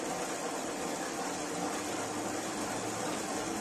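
Steady whirring hiss of a bike's drivetrain spinning a Saris H3 direct-drive smart trainer, even and unbroken.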